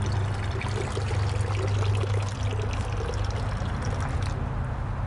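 Thin streams of water pouring from holes drilled in a pelican statue and splashing into a pond, with a steady low hum underneath. The splashing falls away about four and a half seconds in as the flow stops.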